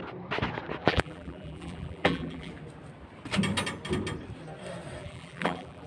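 Irregular sharp clicks and knocks with rustling: handling noise as the phone rubs and knocks against a plastic tarp.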